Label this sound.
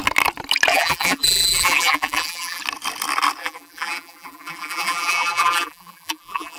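camera housing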